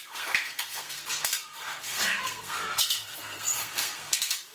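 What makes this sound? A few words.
trowel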